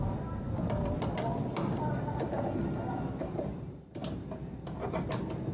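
Small hand socket tool tightening a 10 mm bolt on a metal motorcycle bracket: scattered light metallic clicks and taps of the tool on the bolt and bracket.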